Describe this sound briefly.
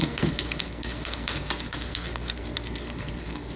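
Hands kneading, squeezing and stretching clear red slime with small foam beads: irregular sticky clicks, pops and squelches, some sharper and louder than others.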